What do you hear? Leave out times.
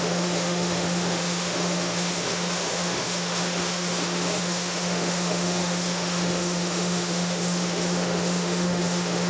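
Yamaha jet ski's engine running at speed with a steady drone holding one pitch, over rushing water spray and wind buffeting the microphone.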